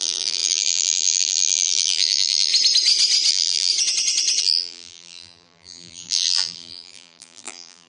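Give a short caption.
Fischer's lovebird chattering.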